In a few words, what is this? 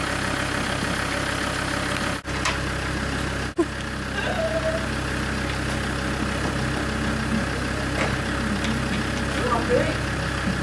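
car engine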